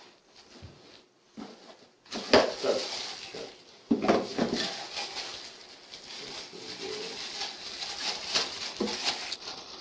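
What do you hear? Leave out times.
Plastic packaging rustling and a cardboard box being handled, with a few light knocks, as an angle grinder and its bag of accessories are unpacked.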